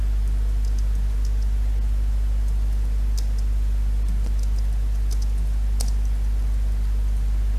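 Typing on a computer keyboard, with faint, irregular key clicks, over a steady low electrical hum.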